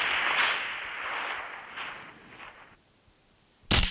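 The long rolling echo of a rifle shot, fading out about three seconds in. A second rifle shot cracks near the end, and its echo begins to roll.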